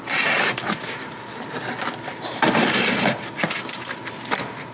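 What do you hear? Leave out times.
A sharp knife slicing through corrugated cardboard box flaps in short scraping strokes, with sharp clicks and knocks of the box between them.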